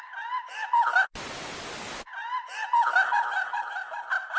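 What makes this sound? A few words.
sound effect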